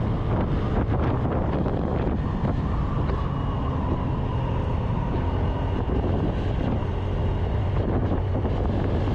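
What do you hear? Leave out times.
Motorbike engine running under way, with a steady low hum whose pitch wavers slightly. Wind noise buffets the microphone throughout.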